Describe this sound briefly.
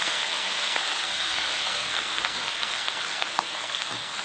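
Leafy greens just added to hot oil in an iron wok over a wood fire, sizzling loudly.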